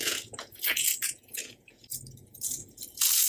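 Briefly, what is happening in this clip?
Close-miked biting and chewing of crispy breaded fried shrimp and potato chips.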